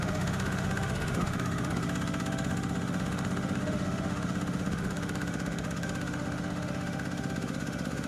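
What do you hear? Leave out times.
Single-cylinder diesel engine of a two-wheel walking tractor running steadily with a fast, even chug, its tractor and rice trailer bogged in deep mud.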